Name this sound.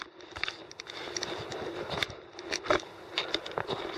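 footsteps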